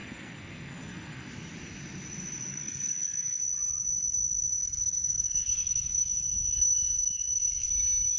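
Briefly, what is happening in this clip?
REKS express electric train running past along the platform as it slows, its wheels rumbling on the rails.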